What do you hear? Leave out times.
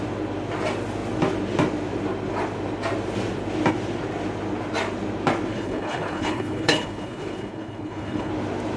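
Metal spatulas tapping, clinking and scraping on the frozen steel plate of a rolled-ice-cream machine, sharp strikes at irregular intervals, over the steady hum of the machine's refrigeration.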